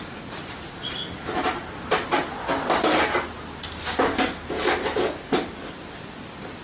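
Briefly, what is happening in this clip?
Light irregular clicks, taps and scrapes of small metal and plastic computer parts being worked with a hand tool against a concrete floor.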